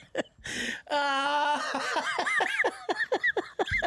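Men laughing hard in repeated high-pitched laughs, after a short held voiced note about a second in.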